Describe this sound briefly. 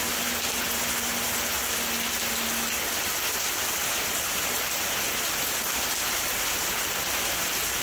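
Steady rain falling.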